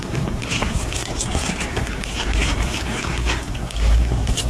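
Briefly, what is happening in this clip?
Prairie dog biting and chewing Korean melon (chamoe), picked up close by a clip-on microphone on its body: a quick, uneven run of small clicking bites.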